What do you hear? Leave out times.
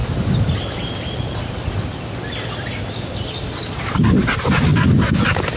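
A dog panting and snuffling close by, in two spells.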